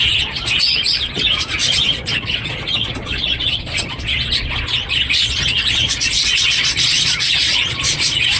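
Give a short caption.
A flock of budgerigars chattering and warbling, many birds at once in a dense, continuous stream of quick chirps.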